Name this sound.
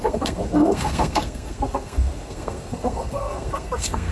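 chickens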